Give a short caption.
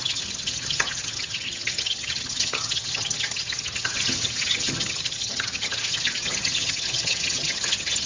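Egg-battered hake fillets shallow-frying in hot oil in a frying pan, a steady crackling sizzle.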